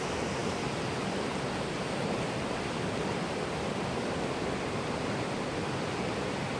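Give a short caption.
Mountain river in spate, swollen by snowmelt, rushing over rocks in whitewater rapids: a loud, steady rush of water.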